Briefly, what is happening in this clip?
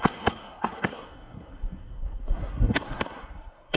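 A handgun fired repeatedly at targets: sharp shots in quick pairs and short strings, with brief pauses between them, about thirty shots in all.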